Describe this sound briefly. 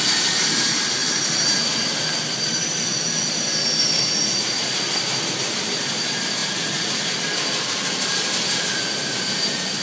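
CFS Optiflour flour-dusting machine running: a steady mechanical whirring hum with a constant high-pitched whine over it.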